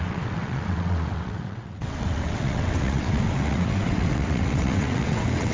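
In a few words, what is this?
car engine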